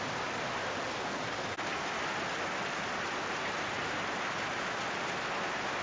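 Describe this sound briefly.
Heavy rain pouring down in a steady, dense hiss.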